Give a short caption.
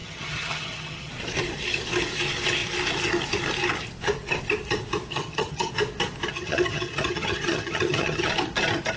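Wire balloon whisk beating an egg mixture in a glass bowl.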